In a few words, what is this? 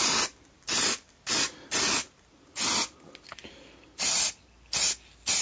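spray paint can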